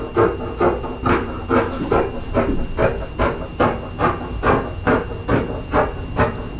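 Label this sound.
scissors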